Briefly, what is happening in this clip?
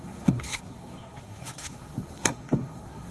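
Scattered sharp plastic clicks and taps as a 2002 Jeep Cherokee tail light assembly is pressed home and its mounting screw is started by hand.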